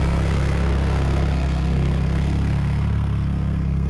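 Quad bike (ATV) engine running at a steady speed.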